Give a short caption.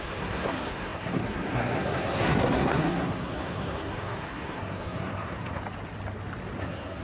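Small sea waves breaking and washing over a pebble shore.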